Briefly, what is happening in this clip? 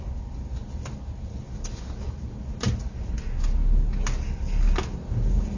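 A rubber band being stretched and twisted around a cloth bundle in a metal mesh strainer: a handful of sharp little snaps and clicks over faint handling noise.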